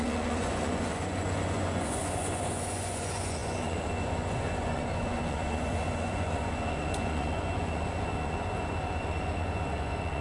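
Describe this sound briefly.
Diesel-hauled commuter train of Comet coaches rolling slowly past and braking into a station stop behind its GP40PH-2 locomotive: a steady low rumble with a thin squeal from the wheels and brakes.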